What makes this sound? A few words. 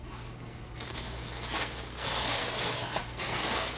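plastic bag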